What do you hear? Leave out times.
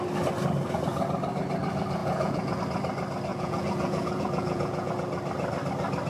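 Small motor launch's engine running steadily, with a constant hum over the drone.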